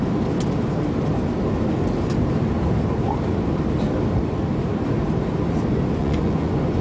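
Steady low roar of a jet airliner's engines and airflow, heard inside the passenger cabin during descent, with a few faint clicks.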